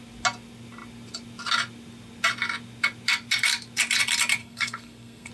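Steel screwdriver tip tapping and scraping on the rusty pressed-steel body of a Nylint toy truck: light metallic clicks, a few at first, then quick rattling runs of taps in the second half.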